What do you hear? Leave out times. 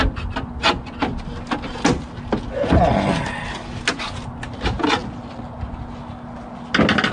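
A fire-damaged computer case of steel and melted plastic being pried and worked by hand: a string of knocks, clicks and scrapes.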